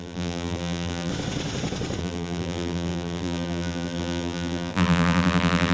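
CH-47 Chinook helicopter's tandem rotors turning with a fast, steady rhythmic blade chop. It gets louder in two sudden steps, about half a second in and again near the end.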